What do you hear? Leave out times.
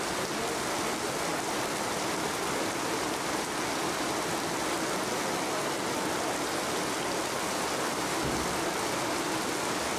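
Heavy tropical downpour: rain pouring down steadily.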